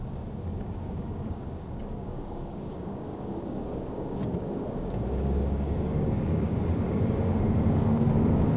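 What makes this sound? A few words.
car interior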